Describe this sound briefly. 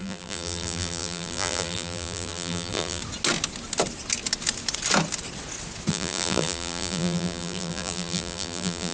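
Scattered light knocks, taps and rustles of hand work with bamboo and soil.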